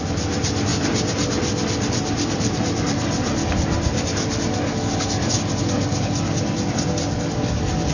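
A hand scratching a deer's fur close to the microphone: fingers rasping through the hair of its head and neck in quick, continuous strokes.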